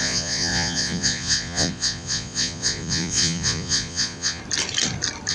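Small homemade solenoid engine running, ticking lightly about four times a second as its solenoid drives the push rod and turns the flywheel.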